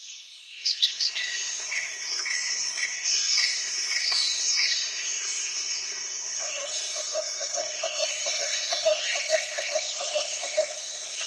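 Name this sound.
birds and insects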